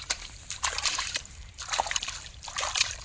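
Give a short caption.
Hands sloshing and splashing in shallow pond water.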